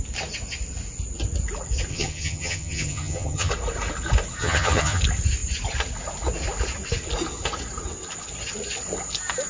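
A fish splashing and swirling at the pond surface, loudest about halfway through, over a steady high-pitched insect sound.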